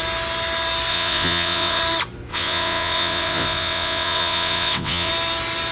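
Cordless drill driving a wire brush against the rusty strut bore of a steering knuckle, scouring out rust. It runs three times, each time spinning up to a steady whine, with a short stop about two seconds in and a brief dip about four and a half seconds in.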